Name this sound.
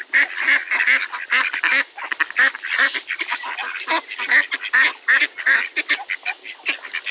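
duck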